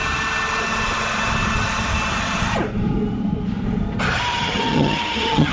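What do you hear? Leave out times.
Pneumatic die grinder running with a steady high whine and air hiss as its burr trims a polypropylene weld bead on a plastic bumper cover.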